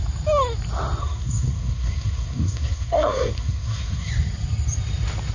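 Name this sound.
animal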